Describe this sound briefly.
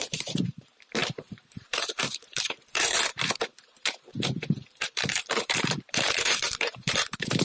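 Rustling and crinkling of a thermal delivery bag's fabric and foil-faced insulated lining as it is handled, in many short irregular bursts, while the frame is fitted into the bag's side slots.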